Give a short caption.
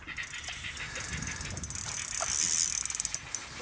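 Fishing reel clicking rapidly while a hooked fish is fought on a spinning rod.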